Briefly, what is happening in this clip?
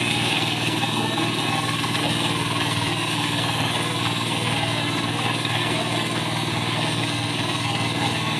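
Corn sheller at work, driven by a Kubota single-cylinder diesel engine running steadily while corn cobs are fed into its hopper.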